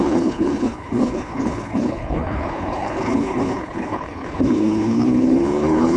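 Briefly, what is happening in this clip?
Kawasaki KX85 two-stroke dirt bike engine running under a changing throttle.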